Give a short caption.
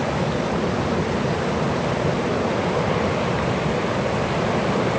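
Mountain river in spate with snowmelt, rushing and churning over boulders in white-water rapids: a loud, steady rush of water.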